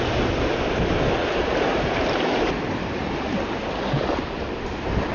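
Small surf waves breaking and washing up the beach, mixed with wind on the microphone.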